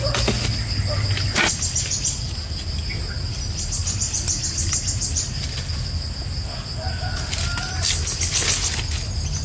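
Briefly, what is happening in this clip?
Rainforest insects holding a steady high-pitched drone, with repeated bursts of rapid pulsing chirps. Occasional knocks and clatters of sticks of firewood being handled and laid down.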